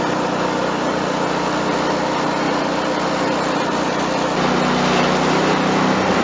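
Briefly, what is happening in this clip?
Small gasoline engine of a Woodland Mills portable band sawmill running steadily.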